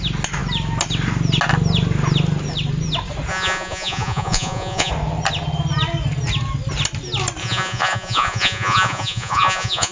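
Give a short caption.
Large kitchen knife chopping the shell tips off freshwater snails on a wooden stump block: an irregular run of sharp knocks, quicker in places. The tails are cut off so the snail meat can be sucked out after cooking.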